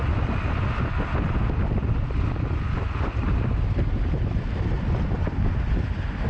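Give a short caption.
Micro-bus motorhome driving along a dirt road: a steady, loud engine and road rumble with no let-up.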